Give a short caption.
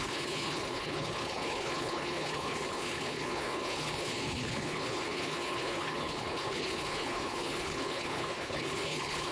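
A boat's engine drones steadily under way over a constant rush of wind and water.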